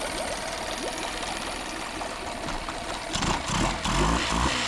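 Small outboard motor running with its cowling off: it idles steadily, then from about three seconds in is revved up and down several times on the tiller throttle, picking up each time without hesitation.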